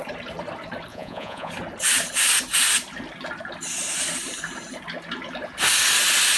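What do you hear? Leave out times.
Spray hissing from a hand-held sprayer aimed into a fog-filled sink.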